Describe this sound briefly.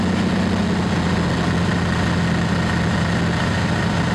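Single piston engine and propeller of a small single-engine plane running steadily through a landing approach, heard from inside the cockpit.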